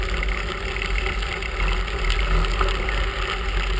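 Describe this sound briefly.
Bicycle rolling along a gravel carriage road, heard from a handlebar-mounted camera.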